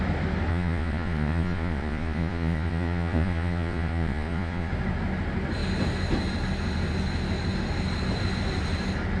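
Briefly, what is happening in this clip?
KiHa 40 series diesel railcar heard from inside the cabin as it runs slowly into a station, with a steady low engine hum and wheel and rail-joint knocks.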